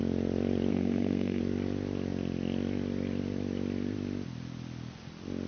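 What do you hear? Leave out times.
Off-road desert race vehicle's engine pulling away after passing.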